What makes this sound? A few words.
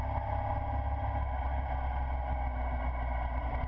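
motorcycle engine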